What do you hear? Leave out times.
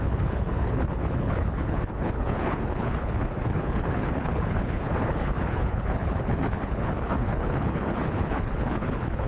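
Wind buffeting the microphone of a camera on a moving Yamaha Tricity scooter: a loud, steady rush heaviest in the low end, with the scooter's running noise mixed in.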